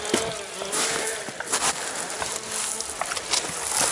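A motor buzzing in the background, its pitch rising and falling, with scattered crunches of footsteps on wet gravel and driftwood.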